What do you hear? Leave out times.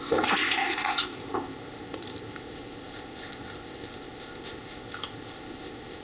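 Gillette Tech double-edge safety razor with a Gillette 7 o'clock blade cutting through lathered beard stubble: a series of short, raspy scraping strokes.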